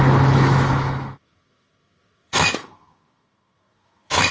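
Two sharp shots from a PCP air rifle, the FX Dynamic Compact, about two seconds apart, each a short crack with a brief tail. Before them, a steady background with a low hum cuts off suddenly about a second in.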